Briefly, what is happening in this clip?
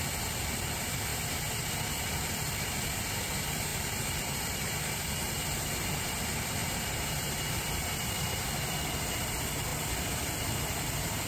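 The English Electric Lightning's two Rolls-Royce Avon turbojets idling on the ground: a steady roar with a thin high whine that does not change.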